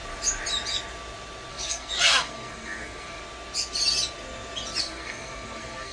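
A small bird chirping in short high bursts, with one louder whistle about two seconds in that sweeps down in pitch.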